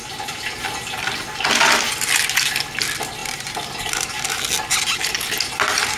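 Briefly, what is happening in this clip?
Battery-powered Trackmaster motorized Spencer toy engine running along plastic track, its wheels clattering and clicking over the rails.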